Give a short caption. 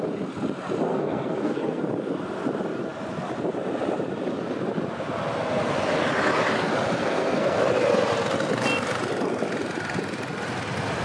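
Boeing 737 jet engines running up to takeoff thrust, a loud steady roar of jet blast.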